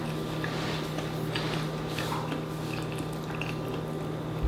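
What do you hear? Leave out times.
A person chewing soft seafood with the mouth closed: quiet wet smacks and clicks, close to the microphone.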